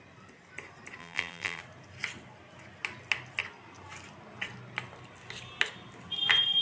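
Steel spoon clinking and scraping against a steel bowl while stirring flour into water to a slurry: a string of light, irregular clinks. Near the end a steady high-pitched tone starts and holds, louder than the clinks.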